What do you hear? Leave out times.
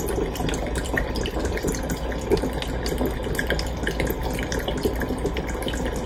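Vodka poured from a plastic bottle through a small metal funnel into a glass swing-top bottle: a steady trickle of liquid filling the bottle.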